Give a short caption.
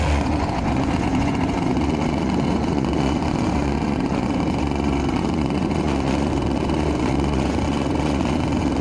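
The kart's own IAME KA100 100cc two-stroke engine runs at low, fairly steady revs close to the microphone.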